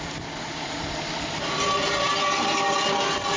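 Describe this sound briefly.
Crane truck engine running steadily under the hanging load.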